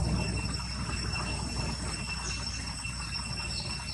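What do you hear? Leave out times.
Insects trilling steadily in high, unbroken tones.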